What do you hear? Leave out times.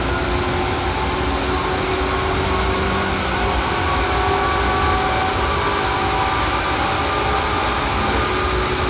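Seibu 4000 series electric train running at speed, heard from inside the car: a loud steady rumble of wheels on rail, with a faint traction-motor whine, echoing in a tunnel.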